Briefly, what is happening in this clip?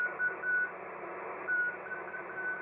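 Morse code from a home-built one-transistor crystal transmitter with a large HC6 crystal, heard through an SDR receiver: a keyed beep sends dots and dashes over steady receiver hiss.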